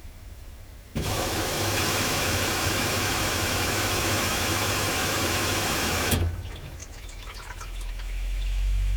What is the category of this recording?
Sound effects > Objects / House appliances